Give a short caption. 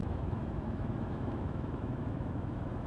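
Steady city road traffic noise.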